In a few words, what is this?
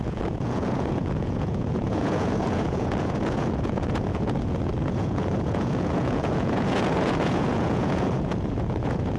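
wind noise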